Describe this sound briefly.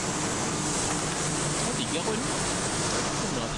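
Airport Skytrain people mover running, a steady hum and whine with faint passenger voices.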